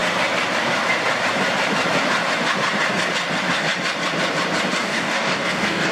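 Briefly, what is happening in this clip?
An ALCo WDM-3A diesel locomotive's V16 engine running as the train moves along the platform, with the clatter of wheels over rail joints, under a steady hiss of heavy rain.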